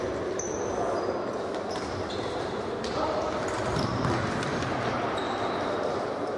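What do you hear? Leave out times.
Indoor futsal play in a sports hall: the ball being kicked and bouncing on the court, with short high squeaks of shoes on the floor and players calling out, echoing in the hall.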